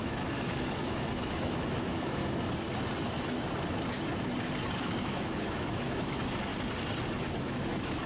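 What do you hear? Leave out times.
Class 37 diesel locomotive 37714's English Electric V12 engine working steadily under power ahead of the train, heard from an open carriage window over the running noise of the train.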